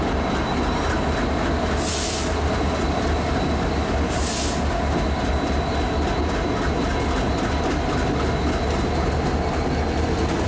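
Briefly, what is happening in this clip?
Norfolk Southern diesel freight locomotives and their train running across a steel girder bridge overhead: a steady loud rumble with a thin high whine.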